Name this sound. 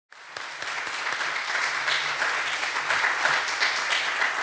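applause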